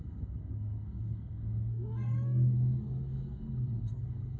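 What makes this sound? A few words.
cat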